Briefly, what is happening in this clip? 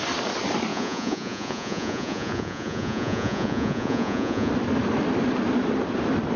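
An inner tube sliding fast down a tubing lane.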